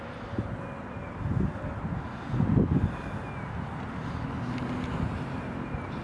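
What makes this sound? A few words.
outdoor ambience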